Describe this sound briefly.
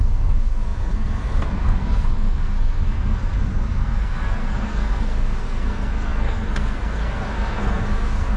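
Car running at low speed, its engine and tyre rumble heard from inside the cabin.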